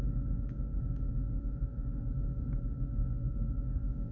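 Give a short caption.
Steady low room hum with two faint, steady whining tones above it and a few faint scattered clicks.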